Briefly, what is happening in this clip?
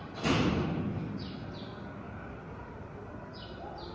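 Small birds chirping in short, repeated calls over steady background noise.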